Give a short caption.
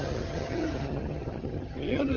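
City street traffic: a steady low rumble of car engines and tyres.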